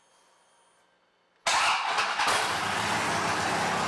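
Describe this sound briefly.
Harley-Davidson Fat Bob V-twin with Vance & Hines aftermarket pipes being started.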